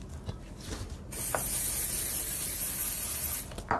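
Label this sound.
scouring pad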